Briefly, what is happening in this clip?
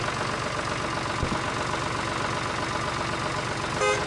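Small electric motor of a DIY toy tractor running with a steady buzz and hiss.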